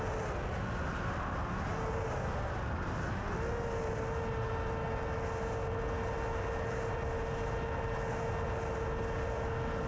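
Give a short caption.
Radio-controlled model aircraft's motor and propeller heard from the onboard camera: a steady whine over heavy wind rush.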